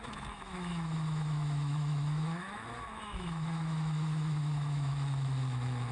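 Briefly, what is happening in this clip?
TM 125 cc two-stroke KZ2 shifter kart engine racing at full pace, heard onboard: revs climbing in long pulls through the gears, with the pitch falling away and jumping back up again and again as it shifts and brakes for corners.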